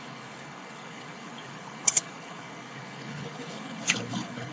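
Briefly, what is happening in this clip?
A few sharp computer mouse clicks.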